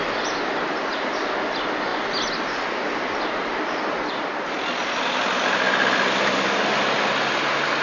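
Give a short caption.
Street traffic noise.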